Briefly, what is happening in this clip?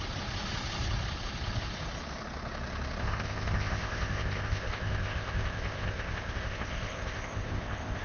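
Heavy truck engine idling: a steady low rumble.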